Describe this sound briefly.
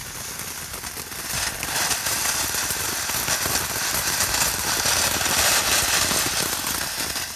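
Wiseguy All-in-One Eruption firework fountain spraying sparks.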